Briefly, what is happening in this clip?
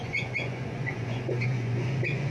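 Whiteboard marker squeaking on the board in short, high chirps, one after another, as words are written.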